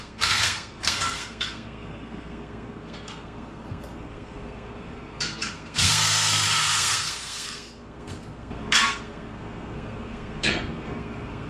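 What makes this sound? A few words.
drill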